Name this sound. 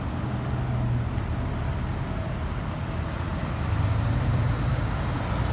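siren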